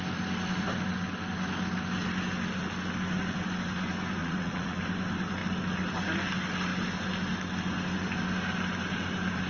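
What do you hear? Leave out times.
Steady, loud mechanical hum with a hiss on top while food fries in hot oil in a pan.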